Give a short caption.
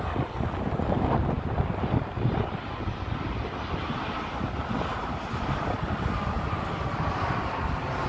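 Boeing 787-9 Dreamliner jetliner with General Electric GEnx engines passing low overhead on approach, gear down: a steady jet roar, with an engine whine that glides down in pitch as the aircraft goes by.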